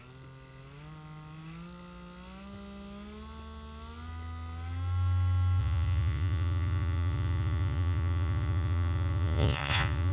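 Small DC gear motor running with a whine whose pitch climbs steadily over the first five seconds as its supply voltage is turned up, then holds steady, louder, with a strong low hum. Near the end there is a brief clatter as the wooden figure on its shaft is thrown off onto the table.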